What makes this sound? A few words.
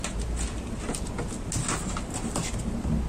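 paper handling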